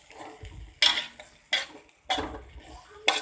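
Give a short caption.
Broccoli and carrot being stir-fried.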